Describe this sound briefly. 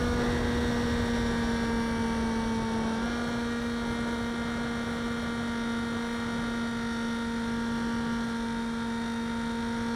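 Brushless electric motor and propeller of a Dynam Hawk Sky RC plane, heard from a camera mounted on the plane in flight: a steady whine with a rush of air.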